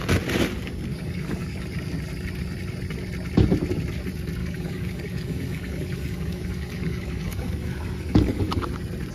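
A pig feeding at a feed box, with two sharp knocks about five seconds apart, over a steady low hum.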